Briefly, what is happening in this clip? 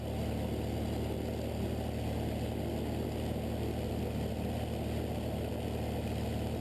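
P-51 Mustang's V-12 piston engine idling steadily, propeller turning, as the aircraft taxies slowly.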